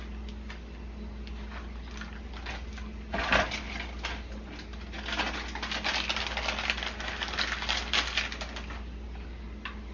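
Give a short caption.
Crinkling of a plastic bag of shredded cheese in several bursts as the cheese is shaken out and sprinkled by hand.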